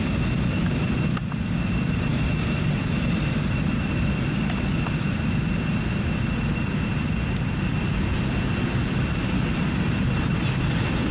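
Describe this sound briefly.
Steady low outdoor rumble with a constant thin high-pitched whine over it.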